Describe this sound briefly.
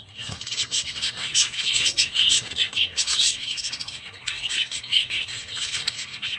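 Flock of budgerigars chirping and chattering.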